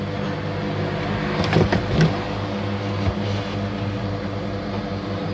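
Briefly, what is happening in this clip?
Plastic parts of a copier unit clicking and knocking as it is handled and taken apart by hand.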